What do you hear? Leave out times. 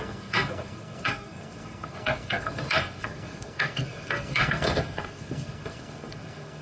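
Silicone spatula stirring melting chocolate and butter in a glass bowl, with irregular sharp clicks and taps where the spatula meets the glass.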